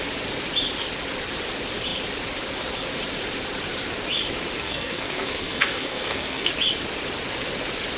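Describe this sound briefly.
Steady background hiss of outdoor ambience, with a few faint, short bird chirps now and then.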